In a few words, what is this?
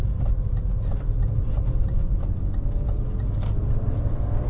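car engine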